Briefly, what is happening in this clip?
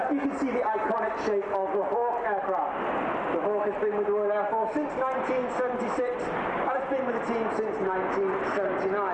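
Indistinct voices with no words made out, over a steady rushing background noise.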